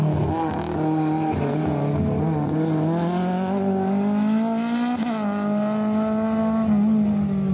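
Race car engine running hard on a circuit, its note climbing slowly for about five seconds, holding, then falling away near the end.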